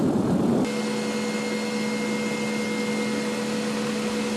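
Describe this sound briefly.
MD 530F light helicopter in flight: a steady rumble of rotor and turbine engine.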